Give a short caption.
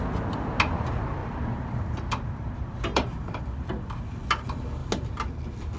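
Scattered sharp plastic clicks and taps, about a dozen at irregular intervals, as a Sealight 9006 LED headlight bulb's wiring plug and driver box are handled and pushed into place behind the headlight, over a low steady rumble.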